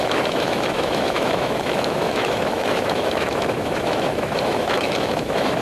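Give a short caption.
Wind buffeting the microphone of a camera carried on a moving horse, a steady rushing noise, with faint irregular clicks of hooves on the dirt trail mixed in.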